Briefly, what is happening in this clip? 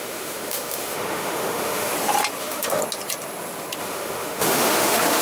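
A metal soup can being opened by hand: scattered small clicks and metallic snaps.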